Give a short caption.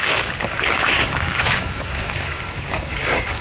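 Footsteps of a person walking on concrete, a faint run of uneven steps and scuffs.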